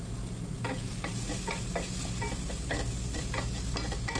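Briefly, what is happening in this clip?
A wooden spatula stirring okra frying in a metal pan.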